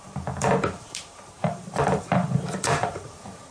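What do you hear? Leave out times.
K'nex plastic rods and connectors clicking and snapping together as a model is built by hand.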